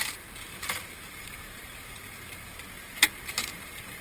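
Steady wind and sea noise around a small open boat, with a few short sharp knocks, the loudest about three seconds in.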